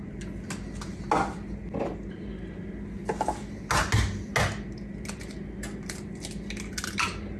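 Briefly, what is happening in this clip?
Raw eggs being tapped, cracked open and dropped one after another into a stainless-steel stand-mixer bowl. The sound is a series of sharp knocks and cracks, some in quick little clusters, with pauses between them.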